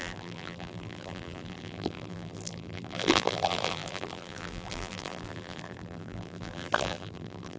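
River water sloshing, with a louder splash a little over three seconds in and a couple of short knocks.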